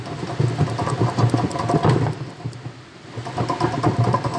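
A motor running with an uneven, pulsing hum that eases off about two and a half seconds in and comes back about a second later.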